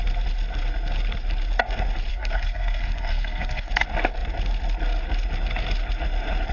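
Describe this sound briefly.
Mountain bike riding a dirt trail, heard on a GoPro's microphone: a steady heavy low rumble of wind and ride noise, with scattered clicks and knocks as the bike rattles over bumps.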